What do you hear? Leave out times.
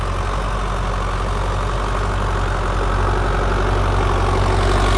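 Diesel engine of a Sonalika DI 750 tractor running steadily while it drags a leveling board over loose soil.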